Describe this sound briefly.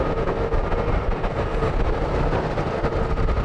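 Hitachi Zaxis 350H hydraulic excavator's diesel engine running under digging load.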